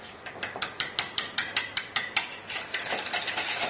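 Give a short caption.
Wire balloon whisk beating egg yolks and sugar in a stainless steel bowl, the wires clicking rapidly against the metal.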